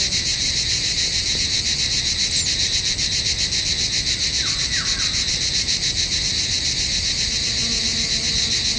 Unnamed Road, Piedralaves, Ávila, España - Chicharras y Oropéndola Europea
Grabando por la zona... escuché un ave que resultó ser Oropéndola Europea. Me pareció un sonido muy bonito y aunque había muchas chicharras... la Oropéndola se hacía oír entre el bosque.